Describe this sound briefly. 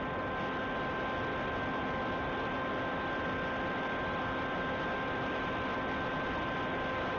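Small aircraft's motor and propeller running at a steady, unchanging pitch, a constant whine over a rush of wind on the onboard camera.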